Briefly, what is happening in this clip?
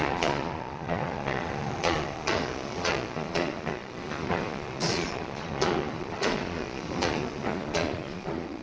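New York City subway train running, its motor whine falling in pitch as it slows.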